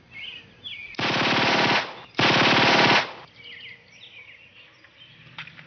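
Two bursts of rapid automatic gunfire, each lasting under a second, about half a second apart.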